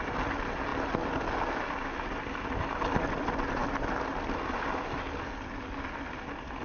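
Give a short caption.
A bicycle riding over a loose gravel dirt track: its tyres crunch and rattle over small stones, over a steady rushing noise that swells and dips a little, with a few sharp ticks.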